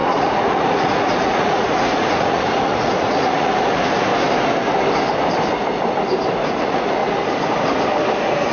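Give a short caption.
Seoul Metro Line 2 subway train running past on the track, its wheels clattering over the rail joints, with a whine underneath that slowly drops in pitch.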